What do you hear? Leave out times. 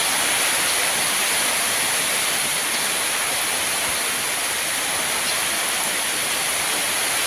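Steady rain hiss during a windy monsoon storm.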